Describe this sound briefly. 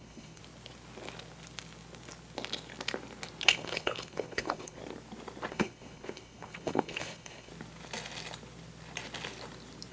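Chewing of sticky toasted marshmallow.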